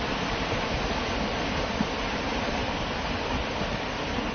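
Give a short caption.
Rockslide: rock and earth pouring down a steep slope, a continuous rumble and clatter that slowly fades.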